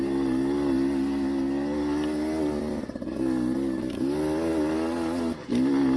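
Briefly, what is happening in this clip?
A 300cc two-stroke enduro motorcycle being ridden hard, the engine revving up and down repeatedly with the throttle.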